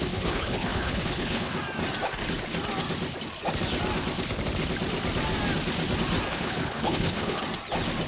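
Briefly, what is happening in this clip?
Sustained, rapid gunfire from several guns, shots overlapping in a dense, unbroken barrage.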